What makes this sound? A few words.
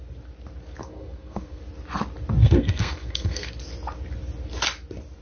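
dog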